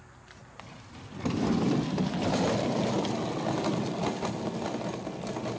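Plastic wheels of a toy roller-coaster car rolling down its plastic track and on across asphalt, starting suddenly about a second in with a loud rumble that slowly fades as the car coasts away.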